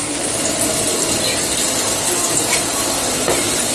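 Hot spiced water in a large aluminium pot, a steady watery hiss as soaked basmati rice is tipped in for parboiling, with a light knock about three and a half seconds in.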